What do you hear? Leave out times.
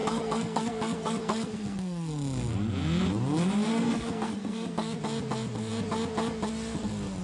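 Suzuki Baleno sedan's petrol engine being revved through its exhaust while stationary.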